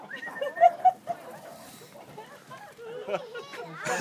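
Meerkats giving short, high-pitched squeaking calls, loudest twice about a second in, over indistinct human voices.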